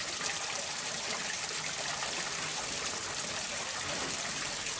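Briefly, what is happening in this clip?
Steady rush of running water, an even hiss with no break or change.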